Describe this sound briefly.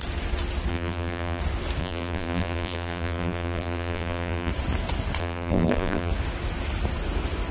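Steady high-pitched trilling of crickets, unbroken throughout, with a few sharp handling clicks.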